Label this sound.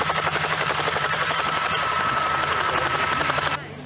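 propeller aircraft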